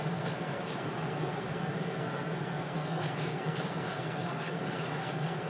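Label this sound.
knife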